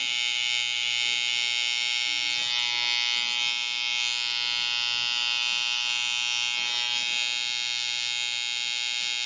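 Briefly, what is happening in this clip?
Electric hair trimmer (outliner) running with a steady high buzz as it lightly cuts a fade line into short hair.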